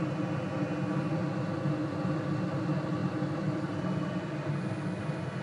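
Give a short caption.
Trane commercial rooftop HVAC unit running in heating mode, its fans and gas burners making a loud, steady drone with several steady hum tones in it.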